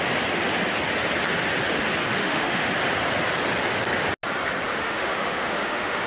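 Steady rush of a river running over stones, even and unbroken except for an instant's dropout just past halfway.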